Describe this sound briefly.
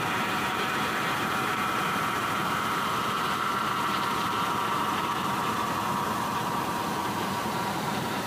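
Distant mini crop-spraying helicopter droning faintly.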